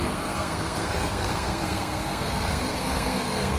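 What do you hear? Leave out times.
Steady low outdoor rumble and hiss.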